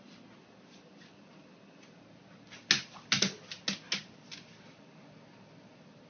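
A brief flurry of about six sharp clicks and knocks over a second and a half, the first the loudest.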